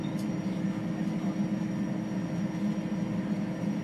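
Boeing Jetfoil's twin gas turbines and waterjet propulsion running, heard inside the passenger cabin as a loud, steady drone with several held tones.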